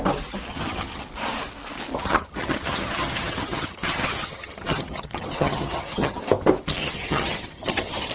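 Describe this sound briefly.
Packaging being handled: a thin plastic bag and paper wrapping crinkling and rustling as they are pulled off, with many sharp crackles.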